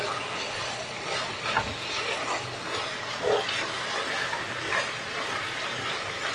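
A thick vegetable sabzi of potato, brinjal and cauliflower stalks sizzling softly in a pan over a high flame as its liquid cooks off. A few light scrapes of stirring come now and then.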